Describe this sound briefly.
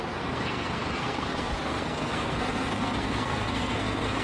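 Small shunting locomotive running along the track close by, a steady rumble and rail noise that builds and holds.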